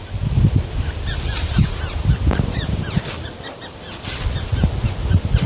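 Mouse squealing in distress while caught by a snake: a run of short, high-pitched squeaks, several a second, starting a little over half a second in.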